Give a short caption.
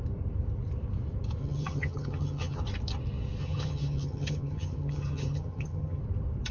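A person chewing a soft biscuit with scattered small mouth clicks and smacks, over a steady low hum inside a car cabin.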